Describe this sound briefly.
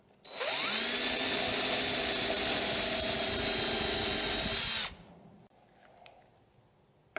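Cordless DeWalt drill driving a screw through a wooden brace into a chair seat.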